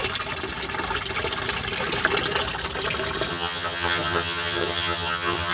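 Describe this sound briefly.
Running water trickling steadily in a small backyard pond.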